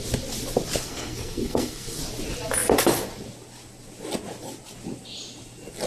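Gloved hands rolling and pressing soft dough on a floured worktable, a soft rustling with light clicks and a few sharp knocks about two and a half seconds in. After that it goes quieter, with only light ticks as a cleaver presses down through the dough onto the table.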